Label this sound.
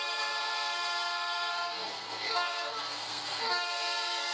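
freight train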